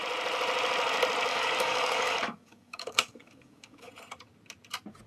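Bernina 1230 sewing machine sewing a test straight stitch through two layers of fabric: a steady, rapid stitching rhythm that stops abruptly about two and a half seconds in. After that, a few sharp clicks and light rustling as the fabric is pulled out from under the presser foot.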